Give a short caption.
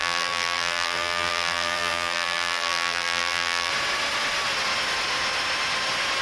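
Micro FPV quadcopter's HGLRC 1104 7500kv brushless motors spinning Gemfan 3018 props, heard from the onboard camera: a steady whine that wavers slightly in pitch with throttle, over a hiss of propwash and air.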